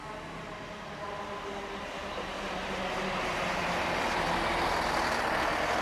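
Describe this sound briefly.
Chiltern Railways diesel multiple unit passing at speed.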